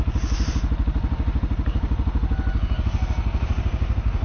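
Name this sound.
vehicle engine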